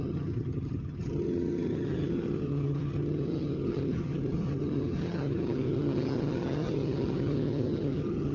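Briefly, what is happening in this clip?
Pit bike's single-cylinder four-stroke engine heard up close from on the bike, running under load with its pitch rising and falling as the throttle is worked. Knocks and rattles from the bike as it goes over a rough dirt trail.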